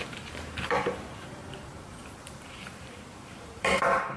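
Scissors cutting open a sauce packet, with brief crinkles of the packet: a short sharp sound about a second in and a louder one near the end.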